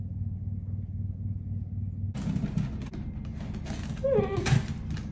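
A Bengal kitten gives one short, high mew near the start over a low steady hum. From a little before the middle there is a quick run of clicks and scuffles, the mini dachshunds' claws on wooden floorboards, with a brief whining call in the middle.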